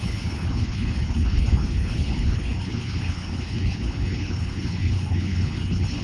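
Night insects chirping steadily in a high even chorus, over a low steady rumble.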